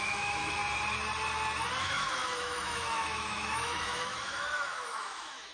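Corded electric drill running with a small bit, boring a pilot hole all the way through a cabinet door for the hardware screws. Its whine dips slightly in pitch under load midway, then it winds down and stops near the end.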